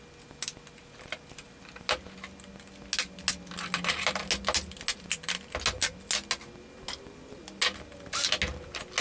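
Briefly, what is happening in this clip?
Small metal and plastic parts of a computer CD-ROM drive clicking and clattering as it is taken apart by hand: irregular sharp knocks.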